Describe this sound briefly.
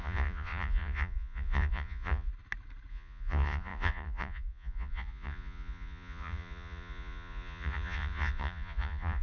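Quad bike (ATV) engine running.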